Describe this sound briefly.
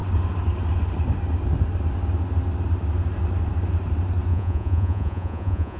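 Steady low engine rumble of a large car-carrier ship and its escort tug passing close.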